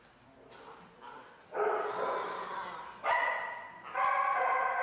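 Small dog giving drawn-out, pitched play barks while wrestling another dog: three long calls, the first about two seconds in, each lasting about a second.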